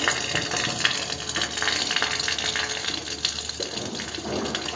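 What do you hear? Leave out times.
Water running down a round drain hole, swirling as it drains.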